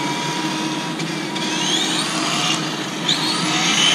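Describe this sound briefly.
The brushed electric motor of a Tamiya TT-02 RC car whines as the car drives at speed, its pitch rising and falling with the throttle.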